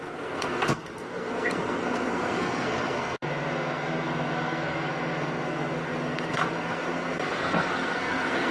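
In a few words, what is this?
microwave oven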